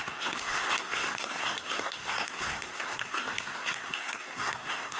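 Audience applause: a crowd clapping, thinning out and fading near the end.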